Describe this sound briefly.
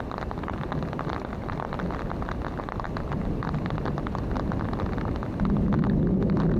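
Rain falling on an umbrella held over the microphone, heard as a dense spray of small drop hits.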